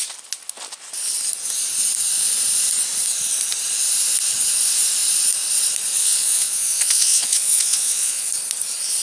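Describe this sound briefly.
Small wood fire burning under a hanging cast-iron Dutch oven.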